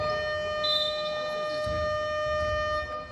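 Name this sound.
buzzer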